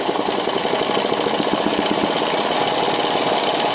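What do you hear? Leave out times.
Sewing machine stitching at speed for free-motion embroidery with metallic thread. A short run, a brief stop.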